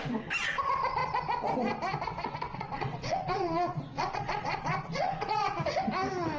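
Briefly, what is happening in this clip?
A toddler laughing hard.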